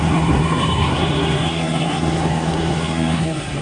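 Motorcycle engine held at raised revs at a steady pitch, with the revs dropping away near the end.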